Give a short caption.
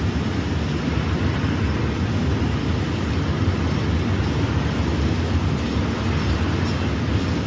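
Freight train of open wagons rolling past, a steady low rumble of wheels on rails with no letup.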